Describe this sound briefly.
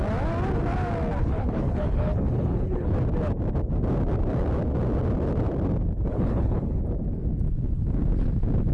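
Strong wind buffeting the microphone in a loud, steady rumble.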